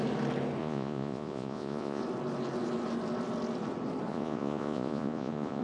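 NASCAR Sprint Cup stock cars' V8 engines running at racing speed as several cars pass in a pack, a loud, steady drone with an even pitch.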